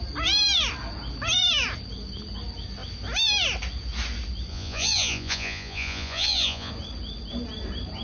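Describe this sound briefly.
A very young black kitten meows over and over.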